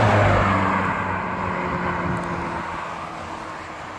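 McLaren 720S supercar's twin-turbo V8 driving past close by: its engine note drops in pitch as it goes by, then fades away steadily as the car pulls off down the road.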